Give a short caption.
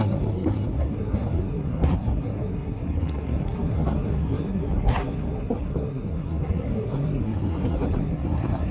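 Steady engine and road noise inside a truck's cab at highway speed, with a deep low rumble.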